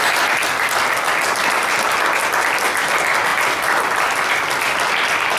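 A congregation applauding: many people clapping in a dense, steady patter.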